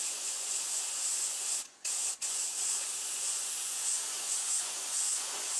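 Airbrush spraying white paint onto a fish mount: a steady high hiss that stops briefly about two seconds in, then resumes and swells slightly a few times near the end.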